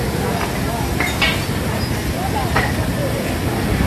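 Street ambience of a pedestrian shopping street: indistinct chatter of passersby over a steady hum of background noise, with three short sharp clicks.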